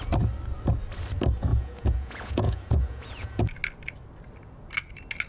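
A cordless drill driver, its clutch set to 3, driving screws in four short bursts about a second apart. The motor whine falls away after each burst. Near the end there are a few light clicks of handling.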